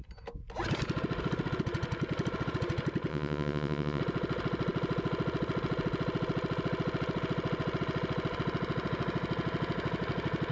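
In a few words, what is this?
boat engine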